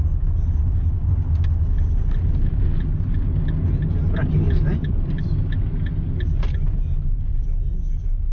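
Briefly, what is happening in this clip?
Steady low rumble of a car's engine and tyres heard from inside the cabin while driving on city streets.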